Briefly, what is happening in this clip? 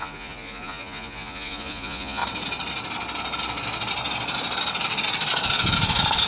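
Radio-controlled 16mm-scale live-steam model of the Welshpool & Llanfair locomotive Countess hauling a heavy coal train.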